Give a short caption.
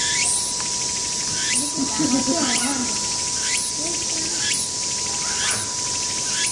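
Insects calling.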